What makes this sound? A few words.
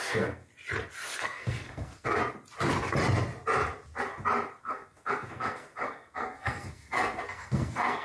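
dog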